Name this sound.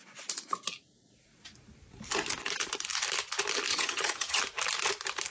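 plastic bag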